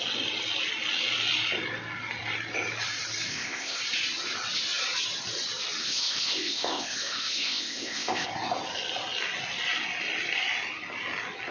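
Spatula stirring cooked vermicelli and fried chilli chicken in a pan on the stove: a steady soft hiss with a few light scrapes.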